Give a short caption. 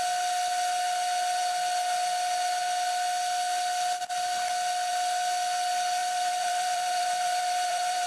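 Metal lathe running while a twist drill in the tailstock bores into hard steel hex stock. First a steady low hum with machine noise.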